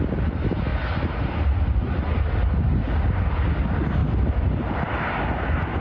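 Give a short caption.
Boeing 787 Dreamliner's twin turbofan engines at takeoff thrust during the takeoff roll, a loud, steady rush of jet noise.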